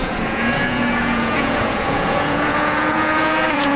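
Race car engine accelerating at full throttle, its pitch climbing steadily.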